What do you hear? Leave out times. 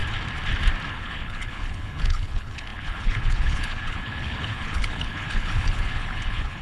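Downhill mountain bike ridden fast over rough gravel and dirt: tyres crunching and the bike rattling, with wind buffeting the camera microphone and sharp knocks from bumps.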